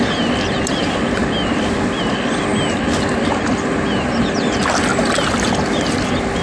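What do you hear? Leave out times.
Riverside ambience with a steady rushing noise of running water and a bird chirping over and over in quick short calls, with a few faint clicks.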